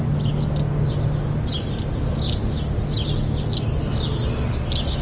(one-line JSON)
{"title": "Rue Jacques Cartier, Aix-les-Bains, France - Nouveaux nés", "date": "2022-06-16 12:00:00", "description": "Jeunes rouges-queues, sortis du nid nourris par leur mère.", "latitude": "45.70", "longitude": "5.89", "altitude": "235", "timezone": "Europe/Paris"}